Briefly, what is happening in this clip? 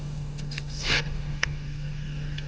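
Steady low drone of a Ford car's engine and road noise heard from inside the cabin while driving.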